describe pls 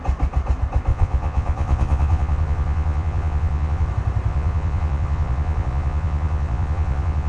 Sound effects > Other mechanisms, engines, machines
Động Cơ 8
Engine for big wood saw. Record use iPhone 7 Plus 2025.05.28 15:32
gasoline, engine, motor, piston